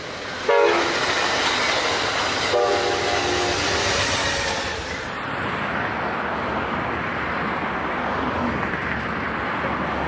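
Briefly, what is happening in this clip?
Amtrak passenger trains sounding their locomotive air horns, each blast a steady multi-note chord.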